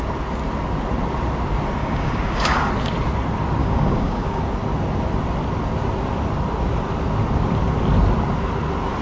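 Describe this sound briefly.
A car driving.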